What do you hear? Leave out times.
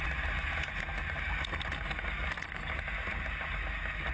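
Wind buffeting the microphone of a camera mounted on a jet car as it slows down the drag strip under its deployed drag parachute, with rattles and a faint whine that sinks slowly in pitch.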